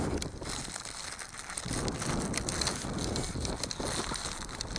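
Wind buffeting the microphone, with rustling, crunching noise.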